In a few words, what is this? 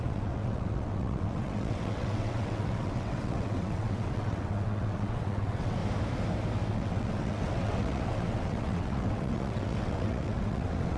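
waves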